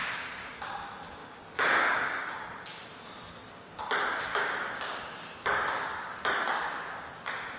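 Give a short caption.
Table tennis ball clicking back and forth off the rackets and the table in a series of rallies, with short pauses between points. Each sharp hit echoes briefly, as in a large hall.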